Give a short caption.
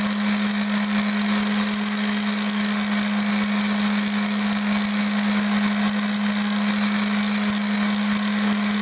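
Corded electric mouse (detail) sander running steadily, its pad sanding a balsa wood dragster body: a steady hum with the hiss of sandpaper on wood.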